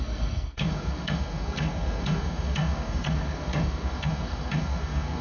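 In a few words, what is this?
floppy drive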